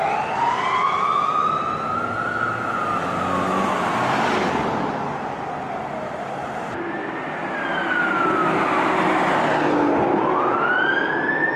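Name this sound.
siren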